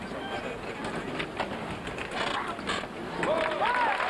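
Arena crowd murmur with a few soft thumps, the footfalls of a gymnast's run into a tumbling pass on a sprung floor. A voice in the crowd calls out "oh" near the end.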